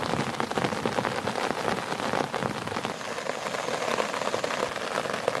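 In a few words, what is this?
rain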